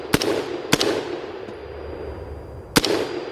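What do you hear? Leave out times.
Brownells BRN-Proto AR-15 replica rifle firing Federal M193 5.56 mm ball in rapid semi-automatic fire.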